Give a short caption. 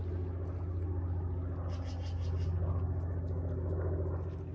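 A steady low engine hum, even and unbroken.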